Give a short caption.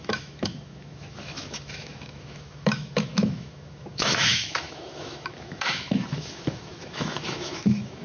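Pneumatic 18-gauge brad nailer firing 1-inch brads into baseboard trim.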